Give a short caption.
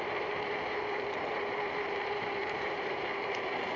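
Mountain bike rolling fast downhill on asphalt: a steady rush of wind on the microphone with the hum of the tyres on the road. The hum rises slowly in pitch as the bike gathers speed.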